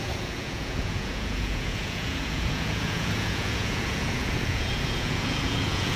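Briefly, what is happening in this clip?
Steady street traffic noise, a continuous low rumble that slowly swells and eases.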